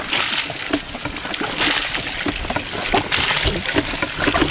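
Water from a hand-pumped spray bar splashing onto wet gravel in a plastic classifier. The splashing surges with each pump stroke, about every second and a half, with light knocks among it.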